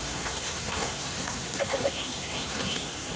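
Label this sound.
hog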